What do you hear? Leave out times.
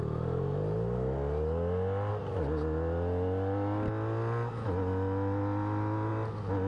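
Benelli 302S motorcycle's parallel-twin engine accelerating through the gears.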